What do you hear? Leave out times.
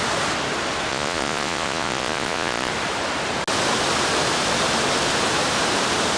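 Rushing mountain stream tumbling over rocks: a loud, steady roar of white water.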